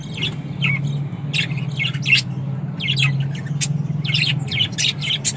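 Budgerigars chirping in many short, high chirps that come thicker in the second half, over a steady low hum.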